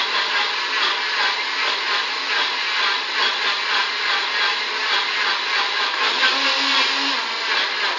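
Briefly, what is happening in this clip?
Countertop blender running steadily, blending a liquid papaya and milk shake.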